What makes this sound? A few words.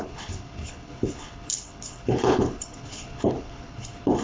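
wooden spoon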